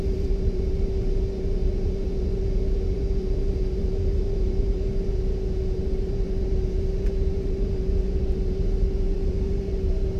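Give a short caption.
Steady drone inside the cabin of a Bombardier CRJ-700 parked at the gate: a strong constant hum tone over a low rumble and air hiss.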